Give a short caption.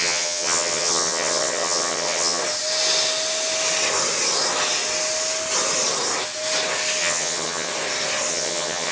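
Vacuum cleaner running steadily with its brush nozzle drawn through a cat's fur.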